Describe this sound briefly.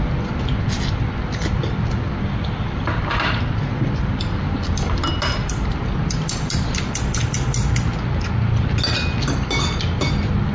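Scattered light clicks and taps of forks and chopsticks against plates and paper takeout boxes during a meal.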